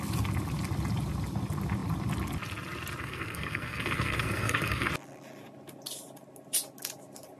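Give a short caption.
Pot of ramyeon broth boiling and bubbling steadily while the noodles are stirred and lifted.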